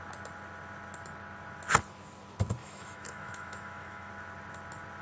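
Computer mouse clicks: a single sharp click about one and a half seconds in, then a quick double click, over a faint steady electrical hum.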